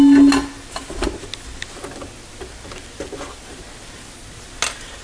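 A turntable's bare metal platter rings like a bell after being knocked, and the ring dies out within the first second as the rubber mat goes on. After that come only faint scattered clicks and handling taps.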